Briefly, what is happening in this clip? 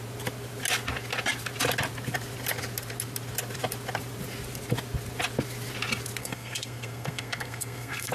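Scattered small clicks and taps of a screwdriver and wires being worked into the screw terminals of a metal-cased power supply, over a faint steady hum.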